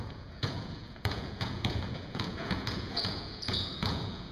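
Basketballs dribbled hard on a gym floor during between-the-legs crossover moves, with sharp bounces about two to three a second in an uneven rhythm, echoing in the hall.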